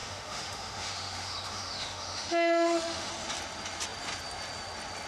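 Air horn of an EMD GT22CW-2 diesel locomotive giving one short single-note blast of about half a second, nearly two and a half seconds in.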